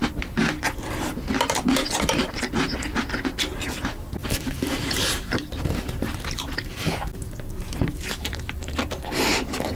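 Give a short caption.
Close-miked eating sounds: chewing and lip smacks with crunches and scrapes, as chocolate cake and sweets are eaten.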